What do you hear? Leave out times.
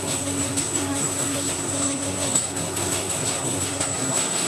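Grizzly G0513X2 17-inch bandsaw running with no cut: a steady motor and wheel hum with a thin high whine over it. There is light rubbing, which the owner puts down to the blade touching the thrust bearing before the guides are adjusted.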